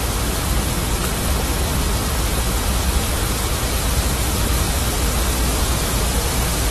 Soundscapes > Nature
Light Rain - June 2025
Recorded with an iPhone XR. Different day, same phone.
birds, field-recording, nature, rain, storm, weather, wind